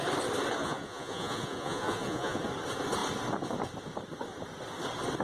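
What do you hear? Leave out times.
Passenger train in motion, heard from inside a carriage by an open window: a steady running rumble of wheels on track, with occasional sharp clicks.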